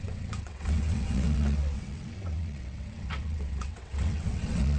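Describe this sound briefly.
Turbocharged K11 Nissan Micra engine revved hard in about four short bursts as the car is lurched forward from a standstill, with a few sharp knocks between them. These are sudden launches to test how much the engine moves on its new polyurethane engine mounts.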